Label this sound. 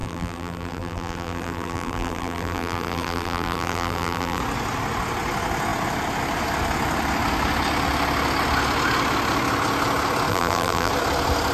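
fire truck engine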